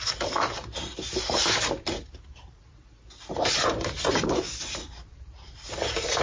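Sheets of patterned paper rustling and sliding against each other as they are lifted and turned over, in three spells of rustling.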